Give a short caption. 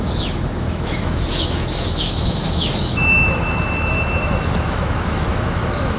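Wild birds chirping.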